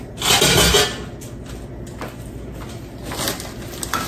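Dishes and cutlery clattering, a short burst of clinks and knocks about half a second in, followed by a couple of faint knocks.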